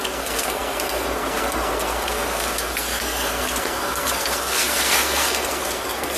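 Wood fire burning in a mud hearth: a low steady hiss with many small crackles and pops, a few louder crackles about four and a half seconds in.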